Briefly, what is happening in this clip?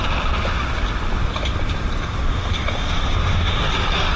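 Open-sided tour wagon on the move: a steady rumble of its wheels on the road with wind buffeting the microphone, and a few faint irregular clicks and knocks.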